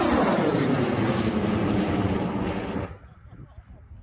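A J-class high-power rocket motor with Skidmark sparky propellant burning loudly at lift-off and during the climb. Its pitch slides steadily downward as the rocket speeds away. It cuts off sharply at burnout about three seconds in.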